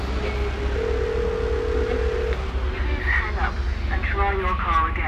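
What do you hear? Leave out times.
Telephone-line audio.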